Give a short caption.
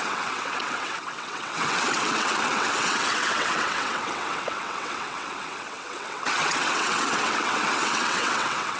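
Sea surf washing in three swells that rise and fade.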